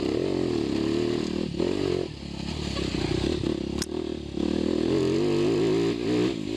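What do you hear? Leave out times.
TM EN 300 Fi enduro motorcycle being ridden hard on a dirt trail, its engine revving up and dropping back repeatedly as the throttle is opened and closed.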